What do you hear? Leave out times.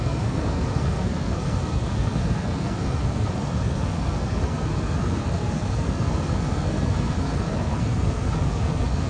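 Large waterfall plunging into a rocky canyon, heard from close above at its brink: a loud, steady rush of falling water that never changes.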